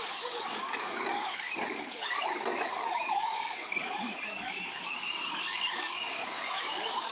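Radio-controlled 4WD short-course trucks racing on a dirt track, their motors and drivetrains whining, with the pitch rising and falling as they accelerate and brake.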